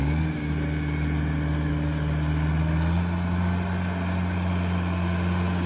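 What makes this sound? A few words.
tractor engine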